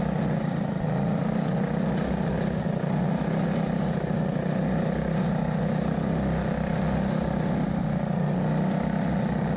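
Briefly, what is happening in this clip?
A homemade dual-engine go-kart's pair of 212cc Tillotson single-cylinder engines running steadily under load as the kart drives along a dirt trail.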